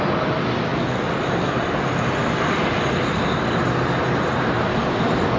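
Steady low drone under an even hiss: the engine and wash of a small coastal tanker under way, leaving port.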